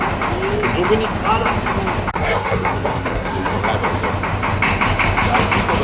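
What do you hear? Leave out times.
An idling engine beating fast and evenly, with a crowd's voices around it.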